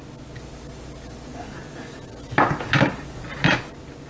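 Three sharp knocks of a kitchen knife striking a plastic cutting board while trimming the end off a smoked pork loin, the first the loudest, about two and a half seconds in, the last near the end.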